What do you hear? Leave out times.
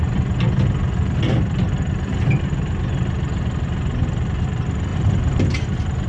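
John Deere utility tractor's diesel engine running steadily, with scattered metallic knocks.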